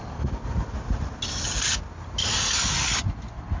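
Aerosol brake cleaner sprayed through its straw nozzle onto a drum brake backing plate to wash off brake dust and debris: short bursts of hiss about one and a half seconds in, then a longer one of nearly a second. A few light knocks come before the spraying.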